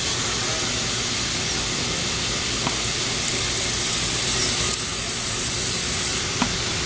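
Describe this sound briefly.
High-pitched hiss of a summer cicada chorus.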